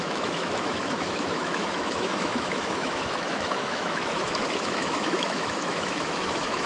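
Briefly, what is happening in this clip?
Small mountain freestone creek running over rocks and riffles: a steady, even rush of water.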